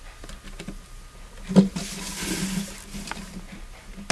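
Plastic LEGO bricks handled and snapped onto a model: light clicks and rustling, with two sharper clicks, one a little under two seconds in and one near the end.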